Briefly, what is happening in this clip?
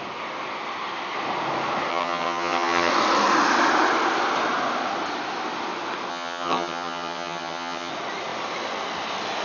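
Road traffic: cars passing on a road, their tyre and engine noise swelling and fading.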